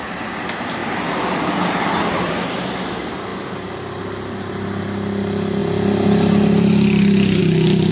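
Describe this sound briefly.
Motor vehicles passing on a paved road.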